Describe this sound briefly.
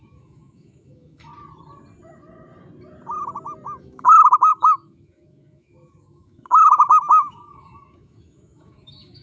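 Zebra dove (perkutut) cooing over and over.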